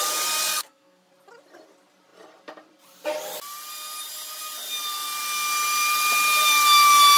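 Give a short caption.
Electric plunge router (a Dongcheng) running with a steady high whine as its bit cuts a profile along the edge of a pine frame.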